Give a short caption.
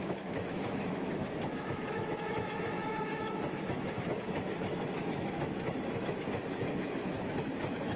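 Express passenger coaches rolling past with wheels clattering over rail joints, behind twin WDM-3A ALCo diesel locomotives pulling away.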